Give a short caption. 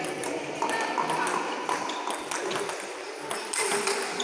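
Table tennis balls clicking irregularly off bats and tables as several games go on at once.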